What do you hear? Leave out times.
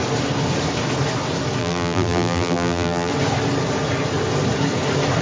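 Shower running behind the curtain: a steady rush of falling water.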